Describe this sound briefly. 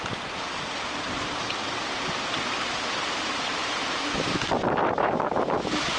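Street ambience: a steady hiss of city traffic.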